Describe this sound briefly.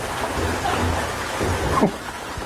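Steady rain falling, an even hiss, with a few light clicks of a metal spoon against a bowl.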